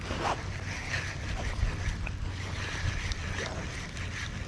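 Spinning reel cranked steadily to wind in a hooked fish, its whirr mixed with wind rumbling on the microphone.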